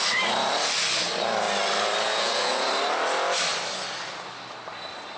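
Hot rod race car engine accelerating hard, revving up, changing gear about half a second in and revving up again, then easing off and dropping quieter a little after halfway.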